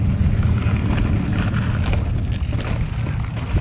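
Santa Cruz Blur TR full-suspension mountain bike riding over a rocky dirt track: a steady low rumble of tyres on dirt and wind on the microphone, with scattered small clicks and rattles from gravel and the bike.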